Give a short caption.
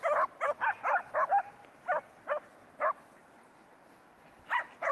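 Shetland sheepdogs (Shelties) barking in short yips.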